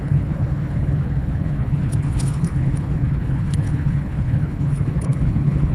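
Light metallic jingling and clicking from the cat's harness tag and leash clip as the cat crouches and paws at a mouse, in scattered bursts over a steady low background hum.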